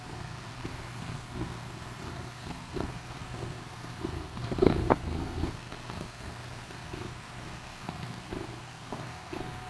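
Domestic cat purring in soft repeated pulses as it kneads with its paws, with a louder bump and click about five seconds in.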